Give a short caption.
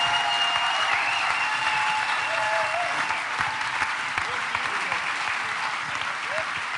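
Theatre audience applauding steadily, easing off slightly.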